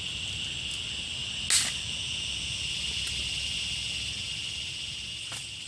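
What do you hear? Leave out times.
A steady high chorus of insects in the forest.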